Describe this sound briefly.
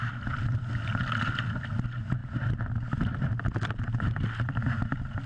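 Loud rush of whitewater around a kayak running a steep cascade, with many splashes and spray hitting close to the kayak-mounted camera.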